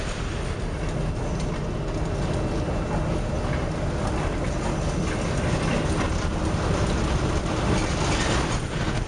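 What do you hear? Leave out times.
Steady low rumble of a ship labouring in heavy seas, with the noise of wind and water.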